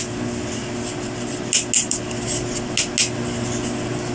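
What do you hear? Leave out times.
Sharp plastic clicks as fingers handle a small plastic toy nail polish bottle.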